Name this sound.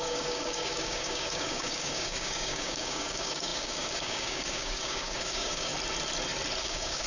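kitchen tap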